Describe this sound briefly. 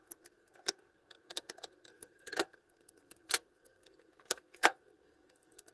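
Old strings being cut out of a tennis racquet with pliers and pulled from the frame: many sharp, irregular snaps and clicks.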